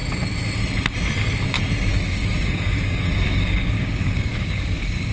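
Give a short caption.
Wind rushing and buffeting into the cockpit of a Schweizer 1-34 glider on aerotow with its canopy open, a steady low rush of air.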